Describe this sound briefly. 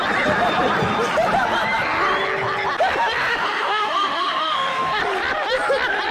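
Inserted laughter clip: a man laughing hard together with an audience, many voices laughing at once.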